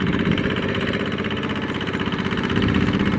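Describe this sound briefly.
Single-cylinder diesel engines of two-wheel walking tractors running under load while pulling rice-laden trailers through mud. The engine sound swells and eases several times.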